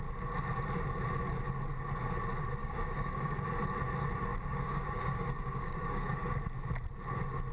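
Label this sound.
wind noise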